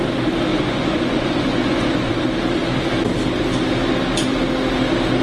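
CNC machining centre running with a steady mechanical hum, with two faint clicks about four and five seconds in.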